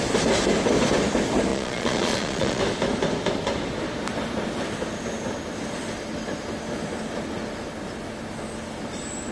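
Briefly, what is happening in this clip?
Container freight train rolling past with its EF210 rear banker locomotive pushing on the Seno–Hachihonmatsu grade.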